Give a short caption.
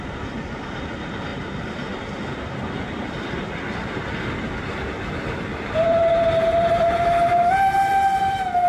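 Mallet No. 414 steam locomotive running past.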